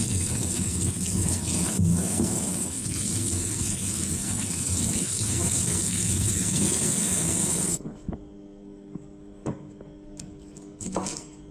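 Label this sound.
water tap; knife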